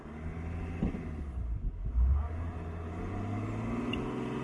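Land Rover Defender's engine revving under load as its wheels spin in soft sand, the 4x4 bogged down while towing a caravan. The revs climb, ease off, and climb again near the end, with a sharp knock about half a second in.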